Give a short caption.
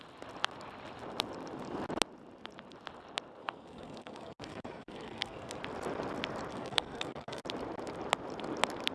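Yamaha FZ6 motorcycle's inline-four engine running, with a rising pitch as it pulls early on, under wind rushing over a bike-mounted camera's microphone. Raindrops tick sharply on the camera housing throughout.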